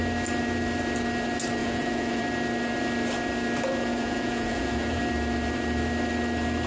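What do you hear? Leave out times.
Pliers working a broken exhaust manifold bolt loose from an LS aluminium cylinder head: a handful of sharp metallic clicks and knocks.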